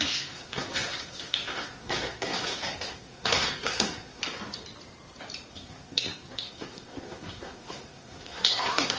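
Light, scattered clicks and taps of plastic toy pieces being handled and set down, with soft rustling that grows denser near the end.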